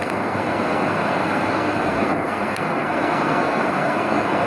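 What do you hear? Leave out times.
Steady rumble and hiss of a suburban electric train approaching along the line.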